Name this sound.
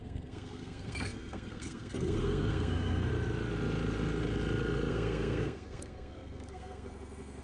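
outboard motor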